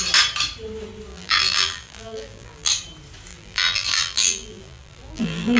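Brass puja hand bell rung in four short bursts of bright metallic clinks, with a brief voice near the end.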